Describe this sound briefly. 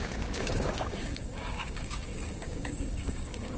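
Buttonbush branches and leaves rustling and snapping as someone pushes through the thicket.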